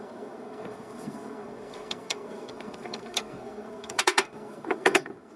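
Steady machine hum, then several sharp metallic clicks and clinks in the last two seconds from work at a TV16 lathe's three-jaw chuck, where a duralumin blank is being re-clamped to turn its other side.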